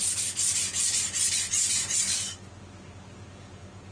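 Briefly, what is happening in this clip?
Sashimi knife being stroked rapidly back and forth on a water-soaked whetstone, a rhythmic steel-on-stone scraping, sharpening its single bevel.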